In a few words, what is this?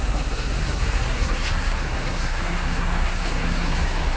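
bus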